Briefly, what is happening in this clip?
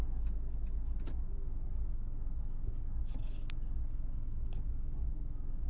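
Car interior noise picked up by a dashboard camera.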